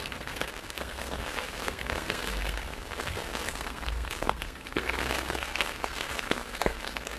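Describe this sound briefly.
Heavy rain falling on a clear plastic umbrella: many close, sharp drop hits over a steady hiss of rain.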